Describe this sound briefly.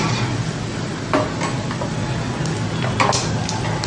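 Fish pieces deep-frying in a wok of oil with a steady sizzle, while a stainless-steel ladle and spatula clink against the pan and each other several times as the pieces are turned.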